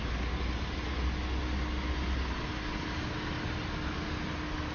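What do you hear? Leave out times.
Road traffic passing on a wet road: tyres hissing on the wet surface over a low engine rumble.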